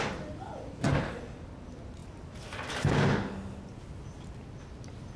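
A thin wooden skewer being snapped by hand: a sharp crack at the start, another about half a second in, and a louder, longer crack about two and a half seconds in.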